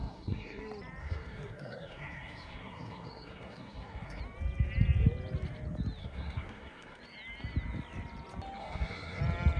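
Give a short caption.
A flock of sheep bleating, many calls overlapping one another, some higher-pitched like lambs.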